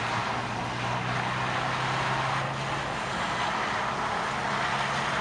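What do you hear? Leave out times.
Car driving on a wet road, heard from the moving car.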